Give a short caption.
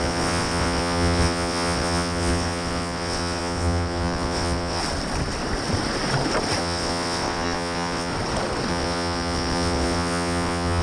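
Rushing whitewater of a river rapid around a kayak, with paddle strokes and water splashing against the hull, and wind and water buffeting the camera microphone.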